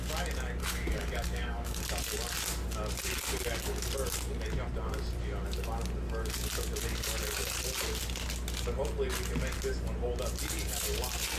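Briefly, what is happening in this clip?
Foil wrappers of 1996-97 Fleer basketball card packs crinkling and tearing as they are opened by hand, in irregular bursts of rustling, over a steady low hum.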